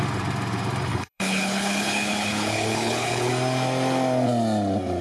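Toyota Land Cruiser 80 engine idling steadily, then, after a sudden break in the sound about a second in, revving under load as the mud-tyred truck drives through the bog. The engine pitch climbs slowly, drops away near the end and starts to rise again.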